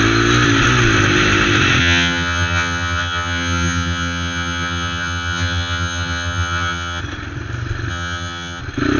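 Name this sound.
ATV engine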